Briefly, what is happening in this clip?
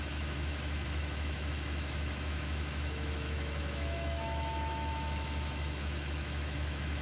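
Steady low diesel hum of a stationary passenger train's engine idling.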